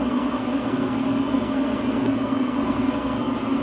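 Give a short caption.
Lampworking glass torch burning steadily: a constant, even roar with a steady low hum under it.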